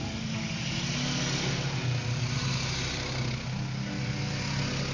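Several ATVs (four-wheelers) passing one after another at close range, their engines running steadily as each rider drives by.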